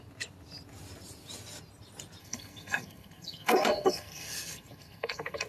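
Small hand wrench clicking and clacking against metal while tightening a MAF sensor screw on the intake in a cramped engine bay. There are a few light clicks, a loud clatter of knocks about three and a half seconds in, and a quick run of clicks near the end.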